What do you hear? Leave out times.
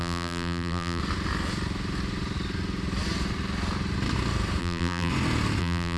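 Dirt bike engine running at low speed on a rough trail, the revs rising and falling.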